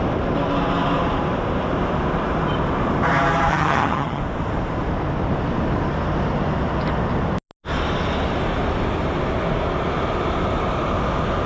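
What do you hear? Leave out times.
Steady wind and road noise from a motor scooter riding in city traffic.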